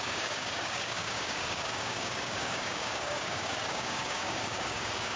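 Steady hum of road traffic with vehicle engines running at idle. A short, high-pitched squeal comes near the end.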